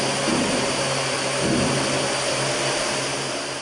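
Small quadcopter drone hovering, its four electric rotors making a steady whirring hum that eases slightly toward the end.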